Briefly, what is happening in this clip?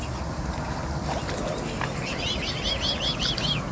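Mute swan cygnets and swans calling at close range. There are several bursts of short, high, quickly repeated peeping calls over a steady low rumble.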